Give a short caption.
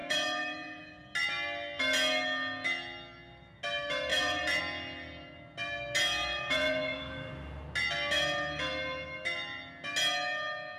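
Four 1928 Angelo Bianchi bronze church bells (C, D, E-flat and F) of an Ambrosian peal ringing together in a distesa, swinging full circle.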